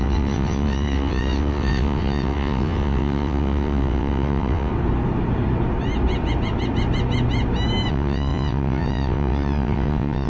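Gulls calling in runs of short nasal, arched notes: one run at the start, and another from about six seconds in whose notes grow longer and further apart. Under them is the steady low rumble of a ferry's engines as it gets under way.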